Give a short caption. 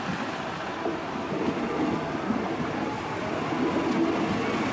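A CC206 diesel-electric locomotive and its passenger coaches passing close by.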